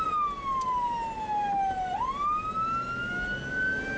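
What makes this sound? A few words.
siren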